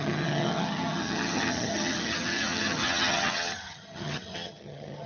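Off-road motocross bike engine revving hard under load, its pitch rising and wavering as the rider works the throttle, then falling away about three and a half seconds in before picking up again near the end.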